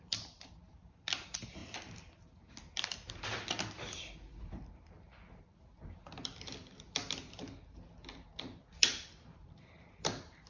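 Irregular light clicks and taps with short scratchy stretches: gel pens being handled in their plastic case and colouring on paper at a hard tabletop.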